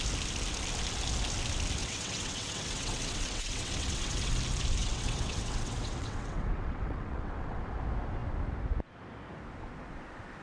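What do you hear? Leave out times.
Heavy rain.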